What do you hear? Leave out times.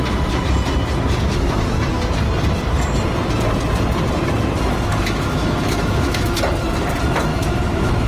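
Wirtgen W200i cold milling machine running steadily while its discharge conveyor drops milled asphalt into a dump truck bed, with scattered sharp knocks from falling chunks.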